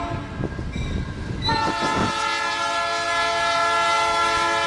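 Diesel locomotive's air horn sounding for a road crossing: a first blast tails off within the first second, then a long steady multi-tone blast starts just under two seconds in and holds. A low rumble lies under the first two seconds.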